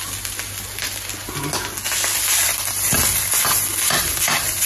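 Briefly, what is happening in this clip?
Leftover cooked rice going into a stainless-steel frying pan of sautéed onions and carrots.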